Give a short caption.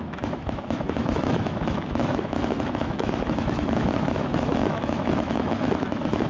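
Starmine fireworks barrage.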